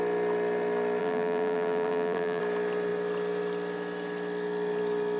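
Rancilio Silvia espresso machine's vibratory pump running with a steady buzzing hum while it pulls an espresso shot.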